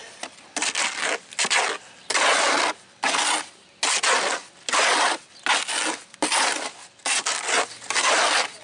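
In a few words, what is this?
trowel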